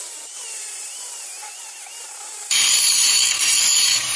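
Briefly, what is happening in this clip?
Corded angle grinder running and grinding at a rib on a Honda B20B aluminium engine block, notching it to clear a turbo.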